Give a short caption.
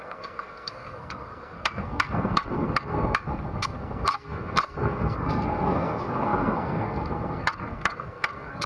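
Pneumatic framing nailer firing into a timber ceiling joist.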